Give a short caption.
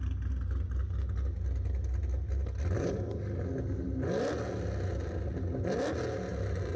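2009 Pontiac G8 GXP's 6.2-litre LS3 V8, fitted with an F35 camshaft, BBK headers and a Magnaflow muffler, idling through its exhaust.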